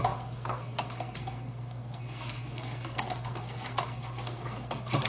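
A hand screwdriver works a terminal screw on a GFCI receptacle, fastening the ground wire: irregular light clicks and ticks of metal on metal, over a steady low hum.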